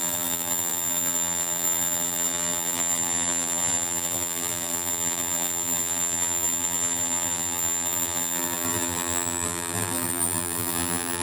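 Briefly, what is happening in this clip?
Model jet turbine engine in an RC jet on a ground test run.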